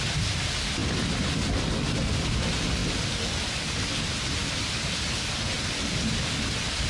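Steady rain hissing, with a long low rumble of thunder rolling in about a second in and fading near the end.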